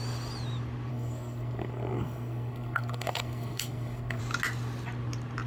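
A few sharp plastic clicks, about five between two and a half and four and a half seconds in, as lipstick tubes are handled, over a steady low hum.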